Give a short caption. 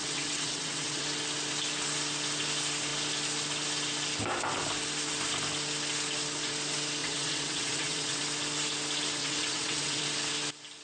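Venison steaks frying in butter in a pan.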